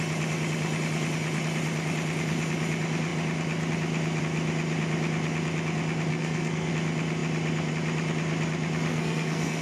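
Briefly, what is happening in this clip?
Band sawmill running steadily as its blade saws through a trembesi (rain tree) log, over the constant low drone of the machine's power unit.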